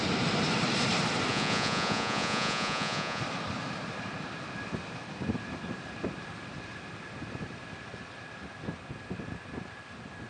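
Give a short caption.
A multiple-headed set of four DB V160-family diesel-hydraulic locomotives working a heavy tank-wagon train, engines running under load with a steady high whine over the exhaust and wheel noise.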